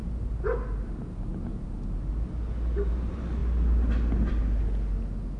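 Steady low rumble with a dog's short yelp about half a second in, and fainter short sounds later.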